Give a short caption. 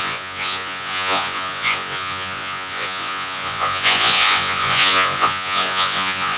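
Knife blade scraping and cutting into damp soil and leaf litter as a mushroom is dug out and handled: two spells of short, crisp scrapes and clicks.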